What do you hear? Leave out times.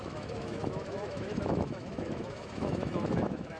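Fendt tractor engines running with Claas haymaking machines hitched.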